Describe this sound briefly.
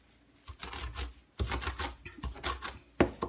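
Mezzaluna mincing knife chopping leafy greens on a plastic cutting board.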